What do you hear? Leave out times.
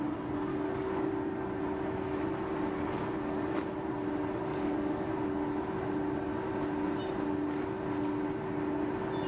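Textile waste opening machine (rag-tearing machine) running steadily as it shreds old cloth into fibre: a loud, continuous mechanical drone with a steady hum through it.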